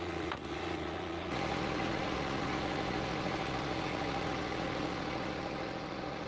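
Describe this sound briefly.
John Deere 1025R compact tractor's three-cylinder diesel running steadily as it tows a lawn sweeper across grass.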